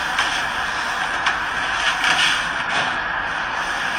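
A paper towel rubbing across a kitchen countertop in repeated wiping strokes, about one a second, smearing spilled hot sauce over the surface, over a steady background hiss.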